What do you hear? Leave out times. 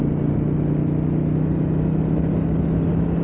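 KTM 890 Adventure R's parallel-twin engine running at a steady cruise under wind and road noise, its pitch easing down and back up a little several times.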